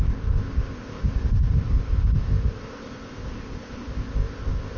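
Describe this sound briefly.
A honeybee colony humming steadily inside a top-bar hive.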